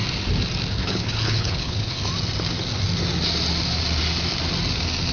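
Hamburger patties sizzling on a charcoal grill, with fat dripping onto the hot coals and flaring. A steady hiss with light crackles, growing louder about three and a half seconds in.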